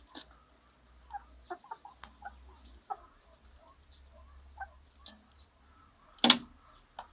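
Young chickens clucking softly in short, scattered calls, with a few sharp clicks. One loud sharp knock about six seconds in stands out above the rest.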